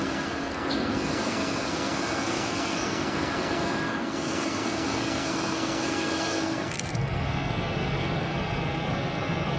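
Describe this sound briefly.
A hydraulic press running with a steady hum, through several abrupt cuts.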